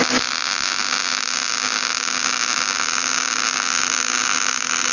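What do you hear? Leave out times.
MIG welder arc in gas-shielded short-circuit transfer, giving a steady crackling buzz with a low hum under it: the sound of wire speed matched to the voltage setting.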